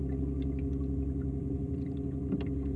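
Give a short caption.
Jet outboard motor on a jon boat running steadily.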